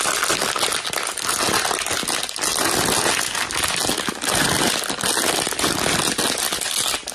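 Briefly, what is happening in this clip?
Slime being squeezed and pressed by hand, with dense crinkly crackling.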